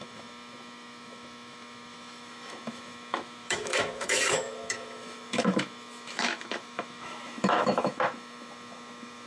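Steady electrical hum from a power inverter. From about two and a half seconds in, a run of clinks and knocks as tools, wire and a metal heat sink are handled on the workbench, loudest around the middle and again near the end.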